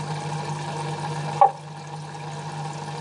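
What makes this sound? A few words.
tree frog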